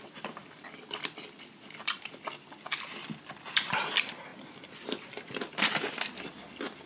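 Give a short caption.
Close-miked chewing of hibachi steak, shrimp and fried rice: irregular wet mouth clicks and smacks, with now and then a light tap of a fork in the food.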